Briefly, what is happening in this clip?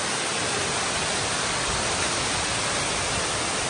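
Indoor fountain's column of water falling from the ceiling dome into a round basin: a steady, noisy rush of splashing water.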